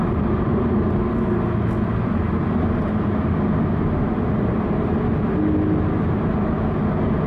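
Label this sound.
car engine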